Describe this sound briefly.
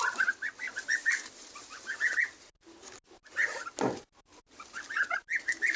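Half-grown domestic goslings chattering in high-pitched peeps, in short runs with brief pauses.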